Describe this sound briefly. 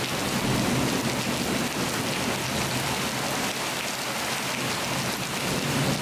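Heavy rain pouring steadily.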